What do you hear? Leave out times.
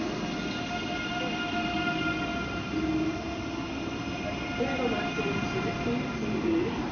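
ICE 3 high-speed electric trainset pulling out.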